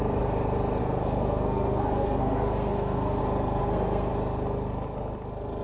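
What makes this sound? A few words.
boat engine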